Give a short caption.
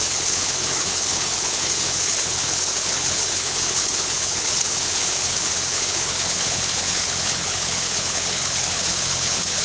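Deluxe threshing machine running steadily: an even, dense rushing noise over a low hum, as threshed soybeans stream from its outlet.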